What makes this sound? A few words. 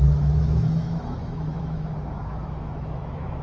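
car engine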